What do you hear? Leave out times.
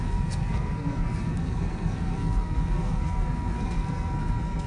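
Airliner cabin noise: a steady low drone with a faint, even whine above it.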